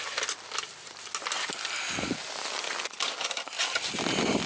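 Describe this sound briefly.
Handling noise inside a car cabin: scattered clicks, rustling and knocks as things are moved about and the camera is carried around, with a couple of dull thumps.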